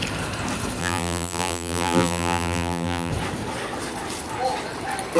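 Several dogs making short vocal sounds that bend in pitch as they play-wrestle. There is a cluster of them about a second in, and another near the end.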